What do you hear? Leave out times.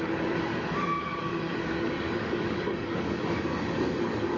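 Covered hopper cars of a freight train rolling past at close range.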